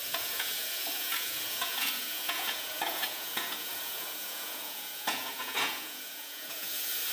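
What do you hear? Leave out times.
Chopped tomato frying in hot oil with onion, sizzling.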